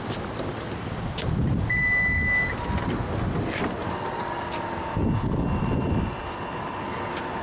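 2019 Toyota RAV4 power liftgate opening: a short warning beep, then the liftgate motor's steady whine for about five seconds. A few low thumps sound along the way.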